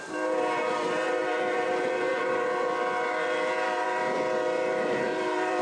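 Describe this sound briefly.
Nathan K5HL five-chime air horn on a CN ES44AC locomotive sounding two long blasts.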